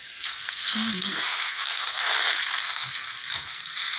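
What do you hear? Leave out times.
Leafy plants rustling and crackling as they are handled and pulled by hand, with several sharper snaps among the rustle.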